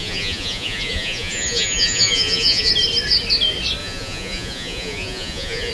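Morning chorus of many songbirds singing at once: overlapping high chirps, trills and short whistled phrases, with some fainter lower notes underneath.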